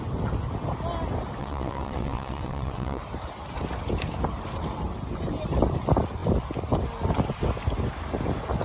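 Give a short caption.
Wind rumbling on the microphone over a small open boat moving across water, with water splashing at the hull.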